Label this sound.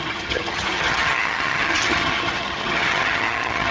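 car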